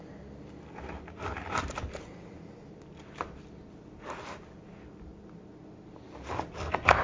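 Kitchen knife cutting through a slab of baked granola bars on a cutting board: a few scattered crunches and knocks of the blade on the board, the loudest cluster near the end.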